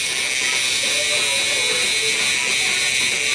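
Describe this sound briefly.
Coil tattoo machine buzzing steadily as its needle works ink into the skin of a leg.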